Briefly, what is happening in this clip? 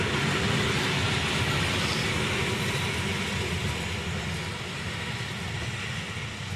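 Modernised EN57ALc electric multiple unit running past on the rails: a rumble of wheels and running gear that swells as it comes close and fades as it moves away.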